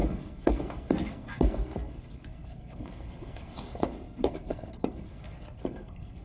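Four footsteps on a wooden floor, about half a second apart, then a few fainter clicks and taps as biscuits are taken from a bowl.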